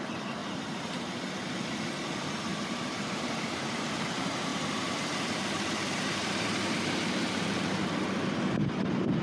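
Steady vehicle noise, with a few sharp knocks near the end.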